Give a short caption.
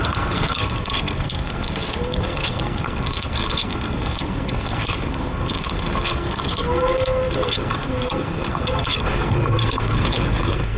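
Close-up handling sounds of hand-stitching leather: irregular small clicks and ticks of needles and thread being pulled through the leather.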